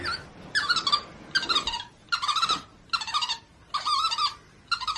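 Capuchin monkey squeaking while being tickled on its belly. It gives a run of about eight short, high, wavering squeaks, roughly one a second.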